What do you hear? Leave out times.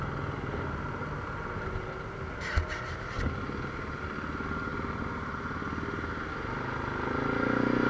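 ATV engine running under way on a dirt trail, its pitch rising and falling with the throttle.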